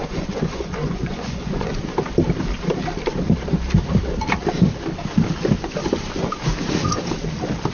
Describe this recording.
In the sheepfold, shepherd is giving feed to the animals. This is an important moment for the animals, so it's going very fast.